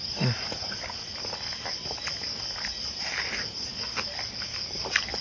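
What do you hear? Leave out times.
A steady high chirring of night insects.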